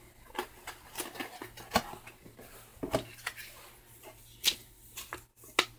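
Hands handling a cardboard LEGO box, plastic parts bags and a paper instruction booklet on a wooden table: soft rustling broken by scattered sharp taps and knocks as items are picked up and set down.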